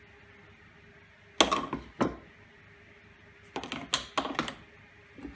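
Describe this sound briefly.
Plastic pipes and an MDF disc handled and set down on a wooden workbench.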